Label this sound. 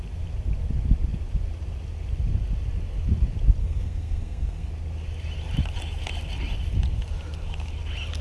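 wind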